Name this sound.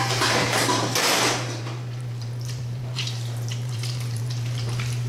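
mixing bowl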